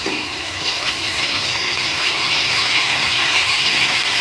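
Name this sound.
frying food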